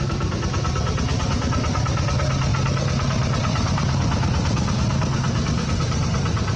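An engine idling steadily, with a fast, even pulse.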